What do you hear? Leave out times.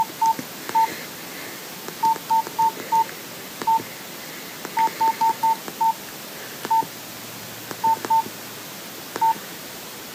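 Nokia Asha 210 keypad tones: about eighteen short, identical single-pitch beeps, one for each press of the navigation key, sometimes in quick runs of three or four, with faint key clicks.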